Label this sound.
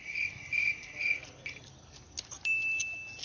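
tone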